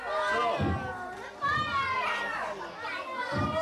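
An audience of children calling out and talking over one another, several high voices at once.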